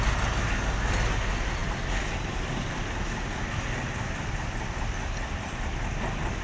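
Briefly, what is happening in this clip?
Diesel engines of a Hyundai tracked excavator and a dump truck running steadily at a dig, with a few short knocks as the bucket works and loads mud into the truck bed.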